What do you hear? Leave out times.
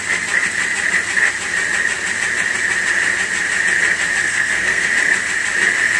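Metal lathe running while a boring tool cuts the inside of a cast alloy end cover, opening out its bore.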